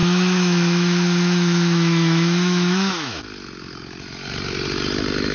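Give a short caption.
Stihl MS 462 two-stroke chainsaw at full throttle, cutting into the base of a large spruce being felled.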